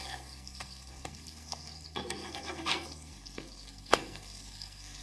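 Metal spatula scraping and clacking on a steel flat-top griddle as a grilled cheese sandwich is scooped up and turned, with a few separate scrapes and one sharp clack about four seconds in.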